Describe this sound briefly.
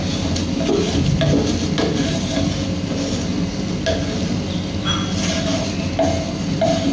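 Wooden spatula scraping and tapping lightly over a ragi dosa on a hot iron tawa at irregular intervals, with a faint sizzle of the dosa frying underneath.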